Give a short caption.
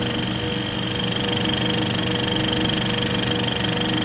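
Cinema film projector: a steady hum with a few clicks.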